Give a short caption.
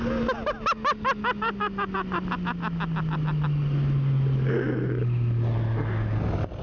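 Yamaha MT-09's three-cylinder engine under way at highway speed with wind rushing past.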